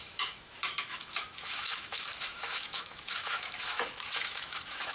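Metal slotted spatula scraping and clicking against a metal baking tin, lifting cake out: an irregular run of scrapes and sharp taps.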